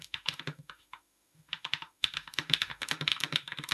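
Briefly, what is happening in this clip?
Typing on a Glorious GMMK Pro mechanical keyboard with hand-lubed switches: a dense run of key clacks that breaks off briefly a few times.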